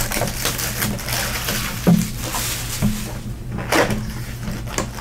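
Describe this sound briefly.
Hockey card packs and their box packaging being handled and opened by hand: foil wrappers crinkling and tearing in irregular spurts, with a few sharp clicks.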